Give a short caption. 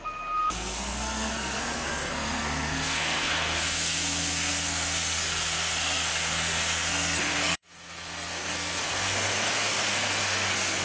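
A truck's reversing alarm giving a few short beeps.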